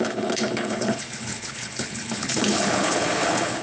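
A pull-down kitchen faucet is turned on and sprays water into a stainless steel sink. The flow starts about a quarter second in and becomes louder and hissier about two and a half seconds in.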